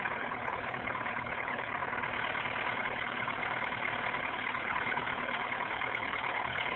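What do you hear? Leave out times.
Old dump truck's engine running steadily while the truck tips its load with the bed raised and its front end reared up off the ground.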